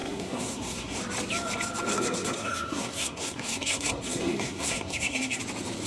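Soft, repeated rubbing strokes of a bristle brush painting hoof oil onto a freshly shod horse's hoof wall.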